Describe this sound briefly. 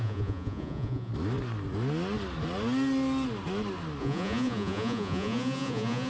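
Arctic Cat Alpha 154 mountain snowmobile's two-stroke engine revving up and down again and again as it is ridden through deep powder.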